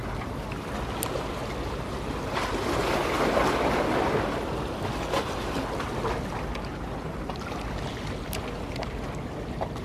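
Sea waves washing against the concrete blocks of a breakwater, with wind on the microphone; a wash of surf swells about two and a half to four and a half seconds in. A few sharp clicks sound here and there.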